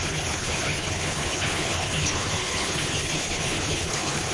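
Piyaju (lentil-and-onion fritters) sizzling steadily in hot oil as they deep-fry, with a few small crackles. A low steady hum runs underneath.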